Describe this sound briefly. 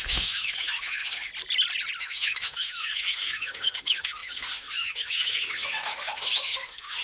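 Many budgerigars chattering together: a constant stream of quick, overlapping high chirps and warbles.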